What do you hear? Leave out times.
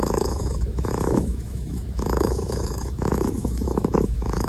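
Tortoiseshell cat purring close up while being scratched on the head.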